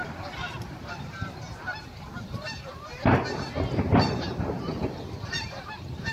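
Fireworks display: two loud aerial shell bursts, sharp bangs about three and four seconds in, over a steady background of many short, high-pitched calls.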